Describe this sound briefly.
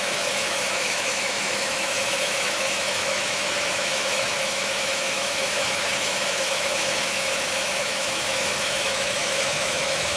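Electric water pump of a DIY venturi microbubble generator running steadily, with a continuous hiss of water and air forced through the nozzle.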